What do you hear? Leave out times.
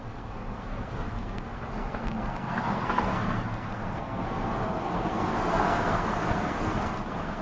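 Road noise inside a moving car's cabin as it drives across a steel truss bridge.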